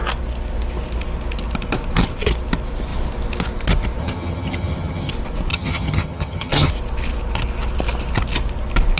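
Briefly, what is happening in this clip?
Scattered small clicks and light scrapes of a RAM module being unlatched and pulled from its slot on a 2009 MacBook Pro logic board, over a steady low hum.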